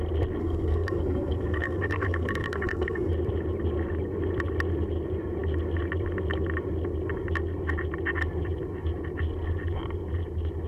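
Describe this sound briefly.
Bicycle rolling along a paved path, with a steady low rumble from the tyres and bike vibration picked up by a camera mounted on the bike.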